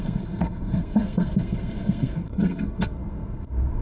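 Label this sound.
metal tools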